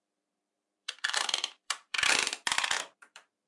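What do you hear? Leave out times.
Small magnet balls clicking sharply together as slabs of them are pressed onto a stack, in irregular bunches of clicks.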